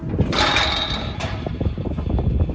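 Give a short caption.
Heifers being loaded into a livestock lorry: repeated knocking and clattering of hooves and metal ramp, gates and panels, with people calling out to the cattle.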